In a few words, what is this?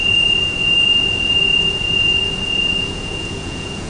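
ringing tone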